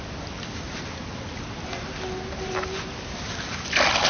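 Steady high-pitched chirring of insects, running unbroken.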